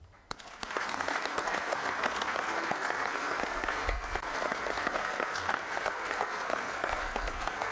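Audience applauding, starting about half a second in and keeping on steadily.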